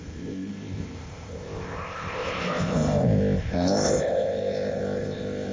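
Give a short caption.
Cars driving past on a multi-lane road.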